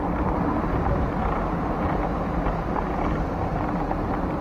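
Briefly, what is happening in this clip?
Steady outdoor street ambience: wind rumbling on the microphone over the hum of road traffic.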